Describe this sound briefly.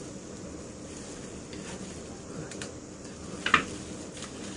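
Bandage scissors snipping through the soft cotton padding left on a foot after cast removal, with faint rustling of the padding and a few short clicks.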